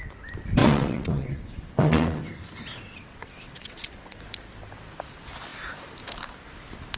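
A tree climber handling climbing rope and metal climbing hardware: two loud rubbing, rustling pulls of rope about a half and one and a half seconds in, light metallic clinks of carabiners through the middle, and another rope rub near the end.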